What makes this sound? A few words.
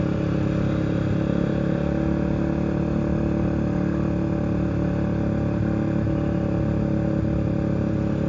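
motorcycle engine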